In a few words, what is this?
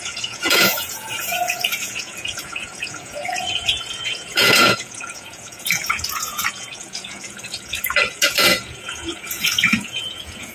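cooking pot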